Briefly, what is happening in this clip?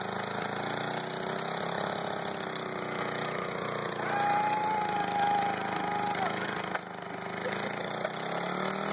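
Snapper riding mower's engine running while burning transmission fluid and pouring out thick smoke.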